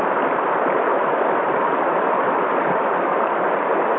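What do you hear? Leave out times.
Shallow, rocky river rushing over stones, a steady, even flow of water with no change in level.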